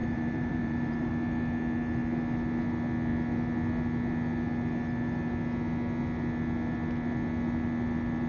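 Airbus A320's IAE V2500 jet engines heard from inside the passenger cabin during the climb after take-off. It is a loud, steady drone with a strong low hum tone and fainter higher whining tones.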